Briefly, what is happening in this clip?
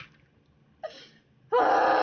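A woman's excited wordless vocal reactions.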